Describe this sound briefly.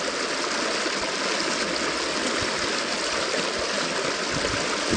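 Fast-flowing river water rushing steadily over a broken, rippled surface, an even, unbroken wash of water noise.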